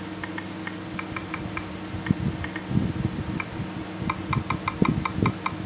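Smartphone's on-screen keyboard giving a short click for each key tapped while a password is typed. A few scattered ticks come first, then a quick run of about a dozen a little past the middle. Dull thumps of fingertips on the phone are mixed in.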